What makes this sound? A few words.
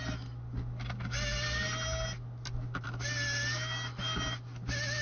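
electric screwdriver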